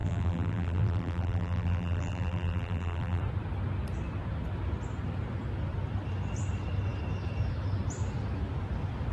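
Woodland ambience: a steady low rumble, with birds giving short high chirps every second or two and a faint trill.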